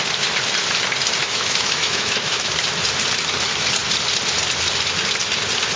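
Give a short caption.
Heavy thunderstorm rain pouring down in a steady, dense hiss.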